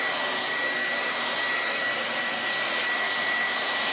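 Handheld electric hot-air dryer running steadily, a rush of blown air with a constant high whine, drying a fresh coat of paint.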